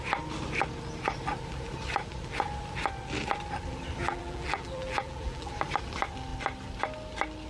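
A kitchen knife slicing green tomatoes on a wooden chopping board. The blade knocks sharply against the wood about twice a second, a little quicker near the end.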